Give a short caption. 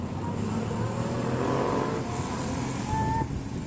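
Police siren sounding: a couple of short blips.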